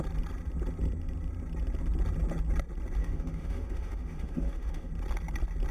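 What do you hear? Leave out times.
Loud, constant low rumble of wind buffeting the microphone and the wheels of a dog-pulled dryland scooter rolling over a rough dirt track.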